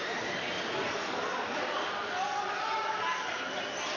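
Background voices and chatter echoing in a large indoor hall over a steady din, with a voice briefly audible a little past the middle.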